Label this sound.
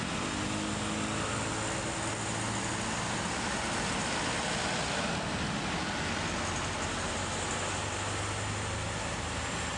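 truck engine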